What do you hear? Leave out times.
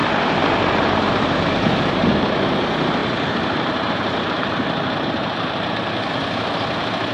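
Diesel engine of a MAN semi-truck towing a trailer-mounted fairground ride, running steadily, with several sharp hisses of its air brakes.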